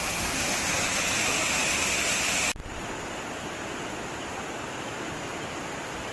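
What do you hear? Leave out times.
Small waterfall splashing onto rocks at close range: a steady, bright hiss.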